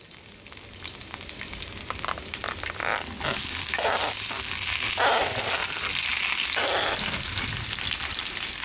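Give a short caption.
Garlic and eggplant frying in oil in an oval cast-iron skillet, with clicks and knocks as the pieces are turned with metal tongs.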